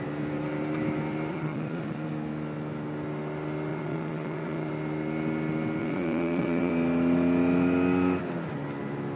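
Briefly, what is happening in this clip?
MZ ETZ 250's single-cylinder two-stroke engine under way.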